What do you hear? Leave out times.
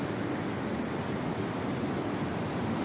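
Ocean surf breaking on a sandy beach: a steady rushing wash of waves that slowly swells and eases, with some wind on the microphone.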